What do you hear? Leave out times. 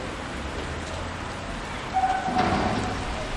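City street traffic: a steady hiss and rumble of passing cars.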